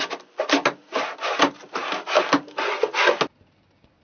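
Wooden drawer on metal drawer slides being worked in and out, a run of rubbing, scraping strokes that cuts off suddenly about three and a half seconds in.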